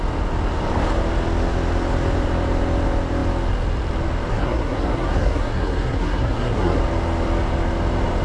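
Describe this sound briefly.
Motor scooter engine running under way, its pitch steady for long stretches and rising as it speeds up, over a heavy low rumble of road and riding noise.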